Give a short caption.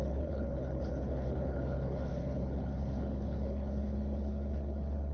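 Cabin noise inside an Iarnród Éireann Class 2600 diesel multiple unit under way: the steady drone of its diesel engine with the rumble of the wheels on the rails.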